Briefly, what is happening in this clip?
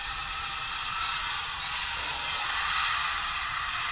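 A sudden burst of loud hissing static.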